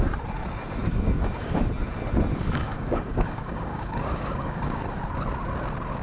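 Steady wind rushing over the action camera's microphone as a bicycle rolls at about 22 mph, with low road noise from its wide 700x45c tyres and a few small knocks.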